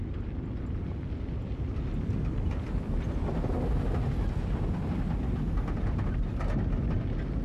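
Low, steady rumbling noise that cuts in abruptly and slowly grows louder, with no clear pitch.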